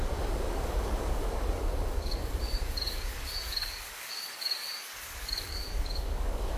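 Crickets chirping in short, quick, repeated chirps over a low, steady rumbling ambience. The rumble drops away for about a second past the middle, then comes back.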